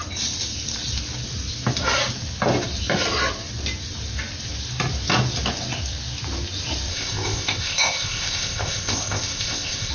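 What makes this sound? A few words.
frying pan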